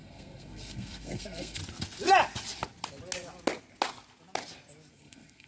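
A man's shout, then four sharp hand claps in quick succession over about a second.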